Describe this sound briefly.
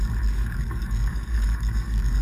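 Steady low rumble of a fatbike riding over packed snow: wide tyres rolling and wind on the microphone.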